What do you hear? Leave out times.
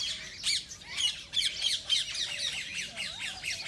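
A flock of rose-ringed parakeets (Indian ringnecks) calling: many high-pitched calls overlapping in a dense, continuous chatter.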